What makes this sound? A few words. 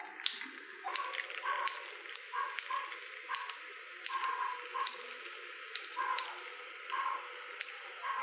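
deep frying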